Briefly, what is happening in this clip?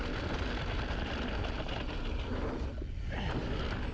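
Mountain bike ridden fast down a dirt trail: wind on the microphone and knobby tyres on dirt.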